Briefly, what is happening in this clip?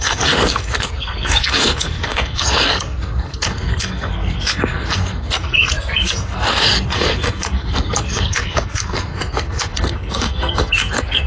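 A person slurping and chewing potato noodles from a bowl of soup.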